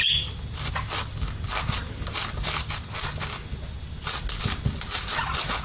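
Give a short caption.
Plastic layers of a 7x7 Rubik's cube clicking in quick, irregular turns as it is scrambled by hand, with a blue budgie chirping now and then.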